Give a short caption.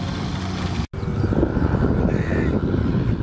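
Small piston engine of a homemade micro helicopter idling as its rotor turns.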